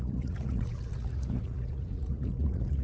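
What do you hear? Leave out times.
Water lapping and slapping against the hull of a small boat over a steady low rumble, with scattered small knocks and a faint steady hum.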